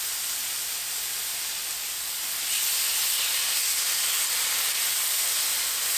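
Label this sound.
frying food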